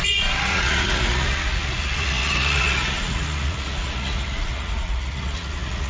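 Car driving slowly in town traffic, heard from inside the cabin: a steady low engine and road rumble. A short high beep sounds just after the start.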